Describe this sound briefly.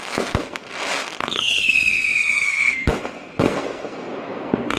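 Fireworks going off.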